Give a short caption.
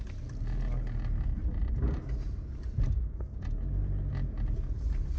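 A 1999 Audi A3 running, heard from inside the cabin, with several irregular clicks or knocks, 'tak tak tak', as the brake pedal is pressed. The noise has persisted even though the brake pads have been replaced and the brakes bled.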